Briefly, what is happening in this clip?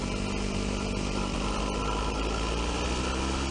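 Biland SA250 four-stroke kart engine heard on board at racing speed. Its revs sag early.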